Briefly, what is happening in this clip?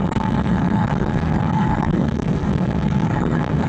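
Steady road and tyre noise of a 2020 Hyundai Ioniq Electric cruising at highway speed, heard from inside the cabin, with a thin steady whine running through it.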